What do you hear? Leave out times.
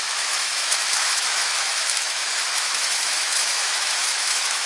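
Bicycle riding on a paved path heard from a bike-mounted camera: a steady hiss of wind and tyre noise with scattered clicks and rattles from bumps in the path.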